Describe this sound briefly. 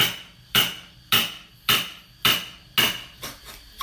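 Hammer striking a chisel, chopping a mortise into a clamped piece of timber.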